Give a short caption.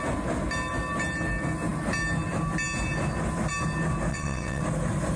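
Shay geared steam locomotive pulling out under load, its exhaust chuffing in quick beats with hissing steam.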